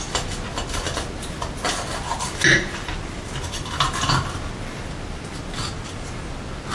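Fillet knife cutting and scraping through a fish on a plastic cutting board: soft, scratchy strokes, with one sharp knock about two and a half seconds in.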